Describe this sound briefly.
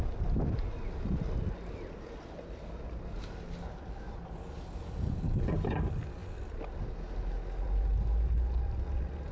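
Wind buffeting the microphone of a camera on a moving bicycle, a steady low rumble.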